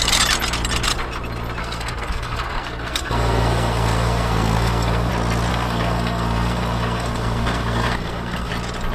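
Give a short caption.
Fendt 415 Vario tractor engine running steadily under load while pulling a reversible plough.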